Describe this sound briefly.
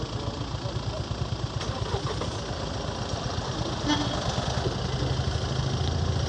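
Mahindra Scorpio SUV's engine running close by as the vehicle moves off slowly, a steady low, rapid engine beat.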